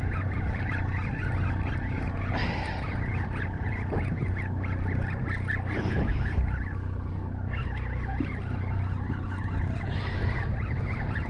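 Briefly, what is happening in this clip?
Steady low hum of the party boat's engine under wind and water noise, with honking bird calls now and then.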